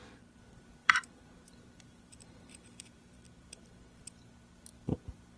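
Small screwdriver starting the tiny screws into a Zippo double torch butane insert: faint scattered ticks and scrapes, with a sharper click about a second in and a soft knock near the end.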